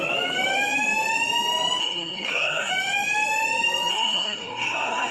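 Building fire alarm sounding its evacuation signal: a whooping tone that rises steadily over about two seconds, then drops back and starts rising again, over and over.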